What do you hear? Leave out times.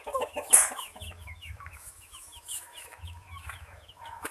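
Chickens clucking faintly.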